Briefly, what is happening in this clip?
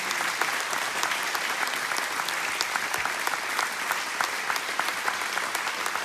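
Audience applause.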